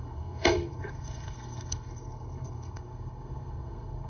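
A single sharp click about two-thirds of a second in, followed by a few faint handling sounds, as the microscope's revolving nosepiece is turned to a higher-power objective lens.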